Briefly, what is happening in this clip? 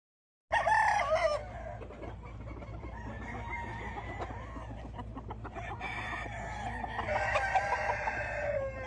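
Gamefowl roosters crowing again and again, several long, loud crows with clucking between them.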